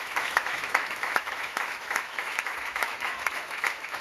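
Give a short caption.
Theatre audience applauding: many hands clapping at once in a steady, dense clatter.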